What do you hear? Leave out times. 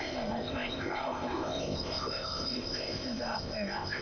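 A narrow-gauge passenger train rolling along with a steady low rumble.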